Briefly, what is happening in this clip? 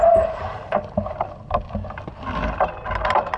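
Mountain bike ridden over a dirt trail, heard from a camera mounted on the bike.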